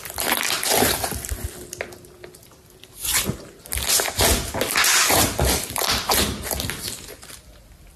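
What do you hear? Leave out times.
Hands squishing and pressing thick glossy slime with clay mixed in, making sticky squelches dense with sharp little clicks.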